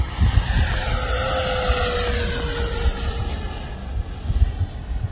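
Freewing F-16 90mm electric ducted-fan jet making a low pass: the fan's high whine swells to a peak about one and a half seconds in, drops in pitch as it goes by, and fades away near the end.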